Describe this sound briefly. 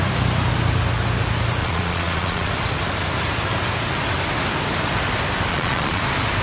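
Steady rain hiss with the low hum of a vehicle engine running under it.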